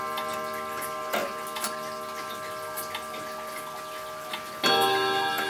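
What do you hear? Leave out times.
Antique German HAC bracket clock striking two o'clock.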